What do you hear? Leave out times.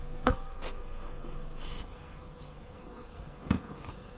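Mouth sounds of eating by hand: chewing fried noodles and chicken liver, with a handful of short, sharp smacks and clicks spread through, over a steady high-pitched hiss.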